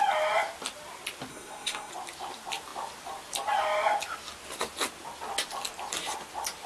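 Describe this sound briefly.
Eating by hand: wet mouth smacks and clicks from chewing and fingers at the plate.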